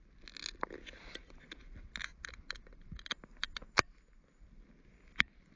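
Campfire crackling, with sharp wood pops at uneven intervals, the loudest about four seconds in and again near the end.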